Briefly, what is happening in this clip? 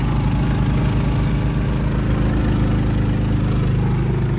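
Westinghouse iGen4500 inverter generator running steadily in a truck-mounted toolbox, with its ventilation fan, while a neighbouring truck's diesel APU runs alongside. The loudness drops suddenly a few times.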